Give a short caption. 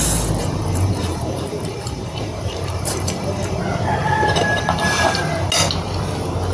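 Close-up chewing of pancit canton instant noodles and fried egg eaten by hand, with a few sharp clicks.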